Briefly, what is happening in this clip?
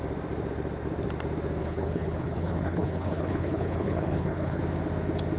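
Suzuki Intruder 800 V-twin engine running while the motorcycle is ridden. It eases to a quieter note for a stretch early on.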